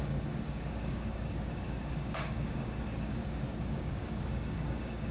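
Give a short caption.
Steady low background rumble.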